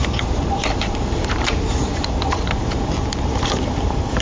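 Plastic Lego bricks clicking and knocking as fingers handle and slide pieces across a Lego baseplate: a scatter of small, sharp, irregular clicks.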